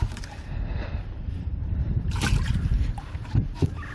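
Low rumbling noise of a boat on the water picked up by a head-mounted camera, with handling noise from a landing net and gear on the boat deck. There is a short loud burst of noise about two and a half seconds in and a few light knocks near the end.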